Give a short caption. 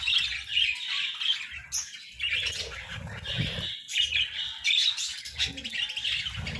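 A flock of budgerigars chattering and warbling together in a dense, unbroken twitter while they feed, with low thumps now and then.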